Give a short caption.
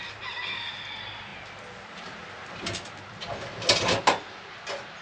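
Metal clanks and knocks from a small steel Winnerwell wood stove as its firebox door is handled while the fire is started, ending with the door being shut.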